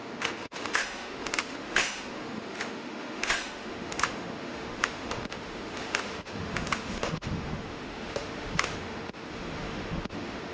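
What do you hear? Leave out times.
Hard plastic clicks and taps from a toy crossbow gun being handled and worked, coming irregularly and often in quick pairs or clusters, over a steady hiss.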